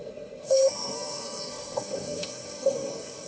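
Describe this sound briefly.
Tormach PCNC 440 CNC mill cutting with a quarter-inch chamfer mill under flood coolant.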